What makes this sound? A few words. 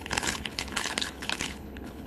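packaging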